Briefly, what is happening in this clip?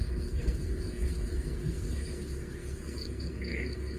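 Night insects chirring in a fast, even, high-pitched pulse over the low rumble of a car moving slowly.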